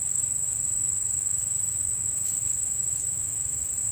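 Insects trilling outdoors: one faint, steady high-pitched tone that never breaks, over a low rumble.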